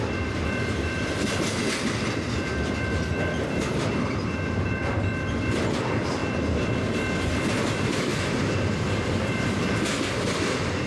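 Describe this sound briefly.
Double-stack container well cars of a freight train rolling past close by at speed: a steady rumble of steel wheels on rail, with the clickety-clack of wheelsets over rail joints and a thin, steady high-pitched ring above it.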